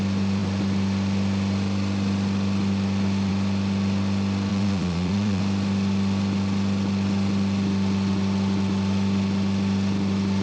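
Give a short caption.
1974 Toyota Corolla's four-cylinder engine running steadily on its carburetor, brought back to life after some 25 years standing unused.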